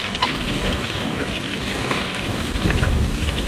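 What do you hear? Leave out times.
Chicken pieces deep-frying in a large iron kadai of hot oil, sizzling and crackling steadily.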